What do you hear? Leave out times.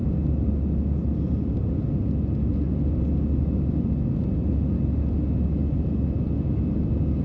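Steady cabin noise of a jet airliner climbing after take-off, heard inside the cabin: an even, deep rumble of engines and airflow with a faint steady hum.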